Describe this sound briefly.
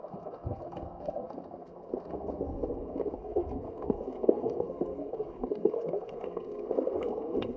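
Muffled underwater sound through a camera's waterproof housing: steady bubbling and water movement, dull and cut off above the midrange, with a faint steady low hum and a few low thuds.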